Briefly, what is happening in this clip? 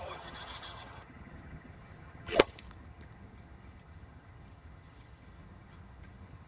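Golf swing with a 43-degree Callaway Apex pitching wedge.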